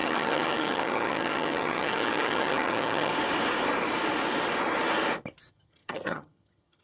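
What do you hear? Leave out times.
Scattered metal clicks and taps of pliers gripping and working a small steel pin out of a vice casting.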